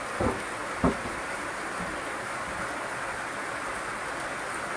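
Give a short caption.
Heavy rain pouring down steadily in a continuous hiss, with water streaming off a roof edge.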